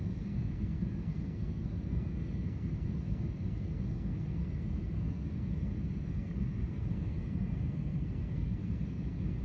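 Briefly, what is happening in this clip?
Steady cabin noise inside an Airbus A320 descending on approach: the low rumble of engines and airflow, with a faint steady high tone above it.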